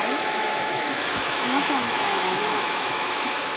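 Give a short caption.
Handheld hair dryer blowing steadily on a toy poodle puppy's coat.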